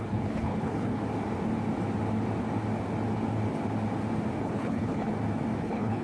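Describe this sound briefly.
Steady machine drone: a low hum with a faint high whine above it.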